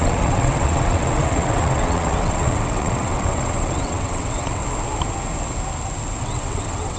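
Steady outdoor background noise, mostly a low rumble, with faint short high chirps scattered through the first half.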